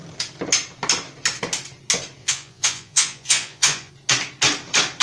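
A quick series of sharp taps on a desk, about three a second, getting louder toward the end, as from a small hard object such as a marker being banged on the desktop.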